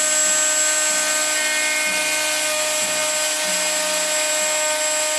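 Table-mounted router spinning a 1/8-inch-radius bead-molding bit with a steady whine, cutting a bead into the edge of a cherry board as it is fed along the fence.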